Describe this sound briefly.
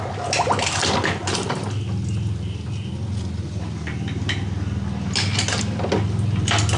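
Die-cast toy cars clinking and clattering against each other and a hard ledge, in quick clusters of sharp clicks, with occasional splashes as they drop into water.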